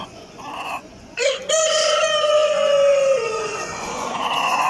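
A rooster crowing once, starting about one and a half seconds in: one long call of about two seconds that drops in pitch at the end.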